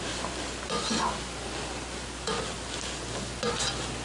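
A spatula stirring shredded turkey and onions in a hot Dutch oven, over a steady sizzle of the sautéing food, with a few sharp knocks of the spatula against the pan.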